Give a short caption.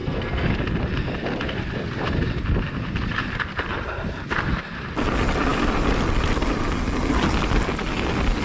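Mountain bike riding fast down a dirt forest trail: wind rushing over the camera microphone, with tyres rolling and the bike knocking and rattling over bumps.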